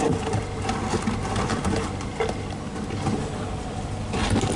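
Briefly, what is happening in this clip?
Irregular light clicks, taps and scratching on a clear plastic tub as leopard geckos are fed from tweezers.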